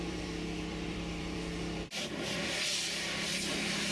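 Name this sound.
pressure washer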